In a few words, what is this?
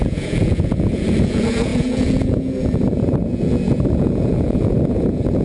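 hexacopter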